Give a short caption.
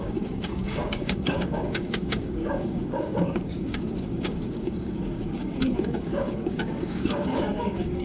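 A small brush scrubbing the carbon-fouled bore of a throttle body, with scattered sharp clicks and taps of the brush and tool against the metal.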